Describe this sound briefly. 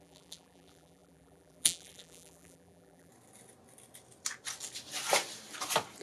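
Tape being pulled off and torn at a dispenser, with paper handling.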